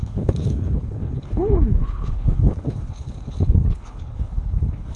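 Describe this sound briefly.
Rumbling handling noise on a body-worn camera microphone, with scattered small clicks and scrapes from metal pliers working a lure free of a bass's mouth.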